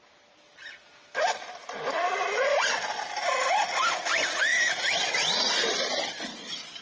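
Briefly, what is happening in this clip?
Losi radio-controlled buggy driving off over gravel, its small engine revving up and down in quick rising and falling swoops.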